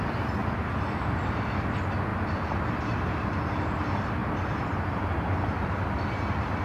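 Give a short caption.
Steady rumble of outdoor traffic noise.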